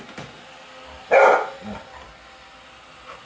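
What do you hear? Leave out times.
A dog barking at a robot vacuum.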